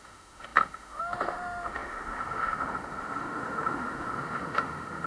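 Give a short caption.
Skateboard wheels rolling on concrete, with the board clacking against the ground.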